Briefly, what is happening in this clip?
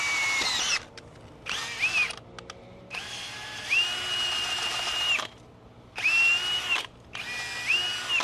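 DeWalt cordless drill spinning a spiral garden auger bit down into soil.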